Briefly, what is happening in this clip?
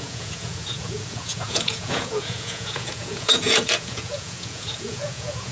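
Kerosene hurricane lanterns being handled and lit: scattered sharp metal and glass clinks and knocks, several of them loud, over a faint steady low hum.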